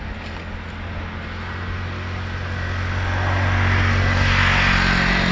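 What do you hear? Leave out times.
A motor vehicle approaching and passing close by.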